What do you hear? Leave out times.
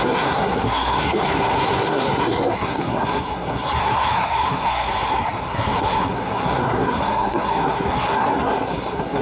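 Kubota M-series tractor's diesel engine running under load as its front blade pushes soil, a steady drone whose loudness dips and swells a few times.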